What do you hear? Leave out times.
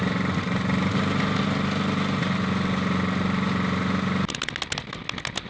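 Portable generator engine running at a steady pitch.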